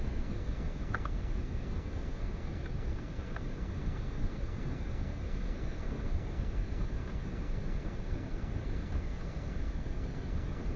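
Steady low rumbling noise, with a few faint light clicks from a screwdriver working at plastic steering-column trim.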